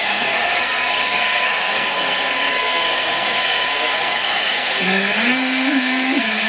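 Handheld electric hair dryer blowing steadily on wet hair, an even rush of air with a thin steady whine. Near the end a voice holds a low, humming note over it for a few seconds.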